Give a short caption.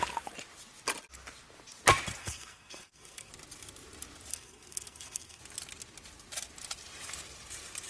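Axe chopping wood.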